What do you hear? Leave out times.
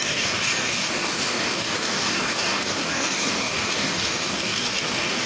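Automatic longitudinal seam welding machine at work, its arc welding torch running along the seam with a steady hiss and hum.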